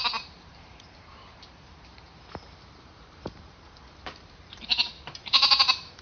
Soundscapes > Nature
Two twins sheepskies
twins, sad, sheep, blues, two